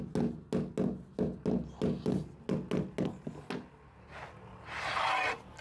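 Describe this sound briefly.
Rubber mallet tapping a marble floor tile down into its bed of mortar.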